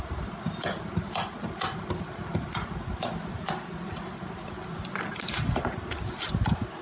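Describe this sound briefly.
Fingers tapping and poking clear glitter slime, making irregular sharp sticky clicks and pops, some in quick runs, over a low steady hum.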